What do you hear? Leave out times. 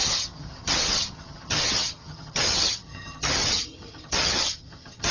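Pneumatic pump of an air-operated 100-ton hydraulic bottle jack running.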